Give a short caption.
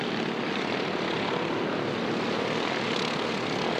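Several off-road karts' small 265cc Subaru engines running together in a steady drone as the pack races by.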